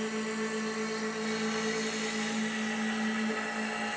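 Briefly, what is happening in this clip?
CNC milling machine's 3/4-inch carbide end mill roughing out a mahogany pattern, a steady pitched spindle hum under a loud hiss of wood being cut.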